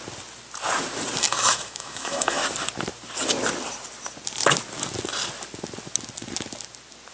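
Rustling and crinkling of clear photopolymer stamps being handled, peeled off and repositioned on an acrylic stamp block. There is one sharp click about four and a half seconds in, followed by a few lighter ticks.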